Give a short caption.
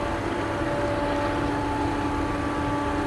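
Empty ethanol tank cars of a freight train rolling past at a steady pace: a continuous rolling noise of steel wheels on rail, with a few faint held tones over it.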